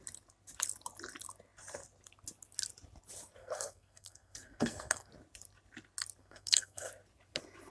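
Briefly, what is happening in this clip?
Close-up eating sounds of a person eating rice and curry with his hand: irregular chewing, smacking and soft crunching, mixed with fingers working food against a steel plate and bowls.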